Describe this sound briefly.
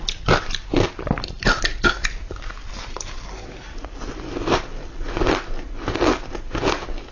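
Close-miked biting and chewing of soft, sticky green barley ice balls.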